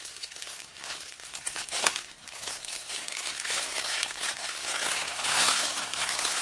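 A thin plastic packaging bag crinkling and rustling continuously as it is handled and pulled open, loudest about five and a half seconds in, then stopping abruptly.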